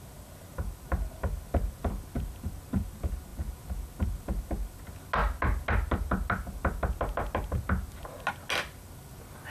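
Wood-mounted rubber stamp and ink pad tapped together again and again to ink the stamp: a fast run of sharp knocks, about four a second, louder in the second half. One sharper click follows near the end.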